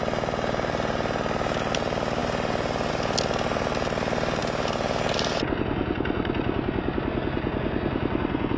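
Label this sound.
diesel engine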